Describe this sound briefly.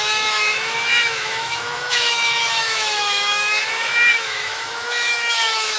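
Handheld electric woodworking power tool run along a wooden door frame.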